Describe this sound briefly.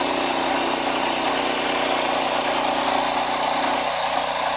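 A 7 hp power weeder's small single-cylinder engine running steadily while it tills soil.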